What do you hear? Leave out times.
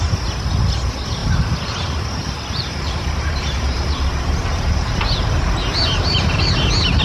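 Airbus A319 airliner on final approach, its engines' low hum growing steadily louder as it comes in over the runway threshold.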